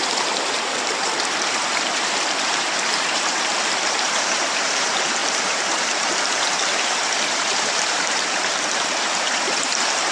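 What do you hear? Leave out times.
River water rushing over rocks in shallow rapids.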